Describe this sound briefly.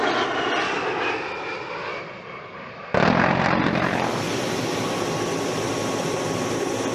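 A-10 Warthog's twin turbofan jet engines as the aircraft passes low overhead, a rushing jet noise that sweeps in pitch.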